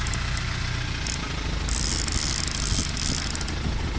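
Fishing boat's engine running at a steady low hum, with a couple of knocks right at the start.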